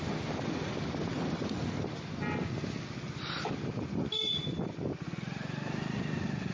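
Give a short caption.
Motorcycle engine running steadily while riding along a lane.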